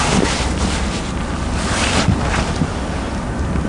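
Wind rumbling on the microphone, with the soft scraping of a plastic sled lid sliding over snow.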